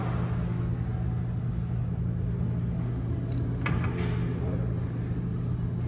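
Steady low hum in the background, with a single sharp click about three and a half seconds in as the chopsticks knock against the bowl while stirring the noodle soup.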